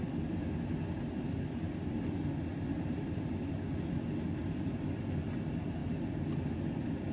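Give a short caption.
A steady mechanical drone with several fixed tones, unchanging throughout.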